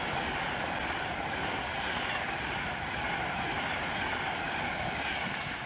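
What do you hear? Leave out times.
Class 390 Pendolino electric train passing at speed.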